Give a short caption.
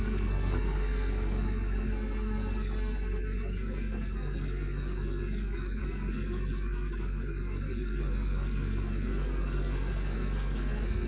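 Nemek 510TS well-drilling rig's diesel engine running steadily with a low hum.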